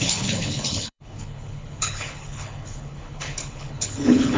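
Fish curry simmering in an aluminium kadai: a few faint pops over a steady low hum. There is a brief gap in the sound about a second in, and a louder handling noise near the end.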